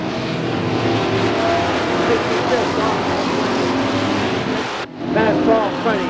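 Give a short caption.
Stock car engines racing around a short oval track, pitch rising and falling as cars pass one after another.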